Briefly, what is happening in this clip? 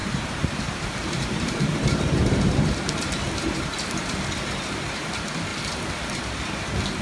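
Heavy rain falling steadily on a garden and a tiled balcony.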